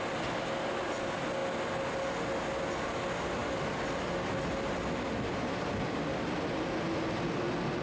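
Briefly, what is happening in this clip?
JNR-type 413-series electric multiple unit pulling out and accelerating away: traction-motor whine rising in pitch over running noise of wheels on rail, the sound staying loud under the platform roof as the train recedes.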